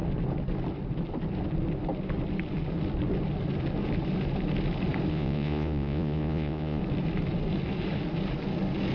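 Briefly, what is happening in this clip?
Mountain bike being ridden on a dirt trail: a steady rush of wind on the microphone over the low rumble of the tyres, with a few faint ticks.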